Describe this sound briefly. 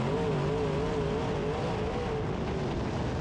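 Dirt late model race car's V8 engine at racing speed, heard from inside the car.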